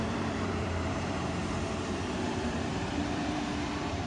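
Caterpillar 320D FM forestry processor's diesel engine and hydraulics running steadily as the upper house swings round and the boom lifts. A steady drone with a few held tones that change pitch about three seconds in.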